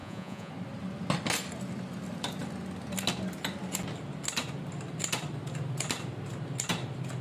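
Repeated metal-on-metal clinks, about two a second from a second or so in, as a spanner turns the nut on a homemade bearing puller seated in a ceiling fan's rotor housing. A steady low hum runs underneath.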